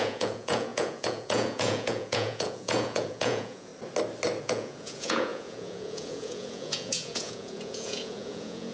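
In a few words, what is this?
hatchet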